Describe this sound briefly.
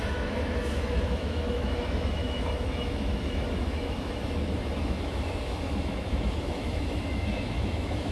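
Passenger train running on the tracks: a steady low rumble with a faint whine.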